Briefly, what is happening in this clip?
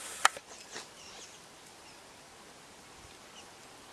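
Nēnē (Hawaiian geese) grazing.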